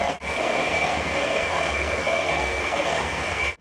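Handheld electric mixer beating flour into pumpkin bar batter on low speed: a steady motor whine with a short break just after the start. It switches off sharply near the end.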